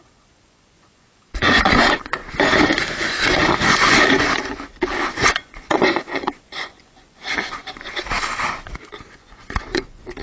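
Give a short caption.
Kayak being paddled on the water, picked up by a camera on the bow.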